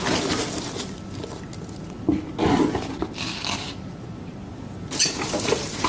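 A cardboard box being handled and rummaged by hand: three spells of rustling and scraping, with a sharp knock a little past halfway.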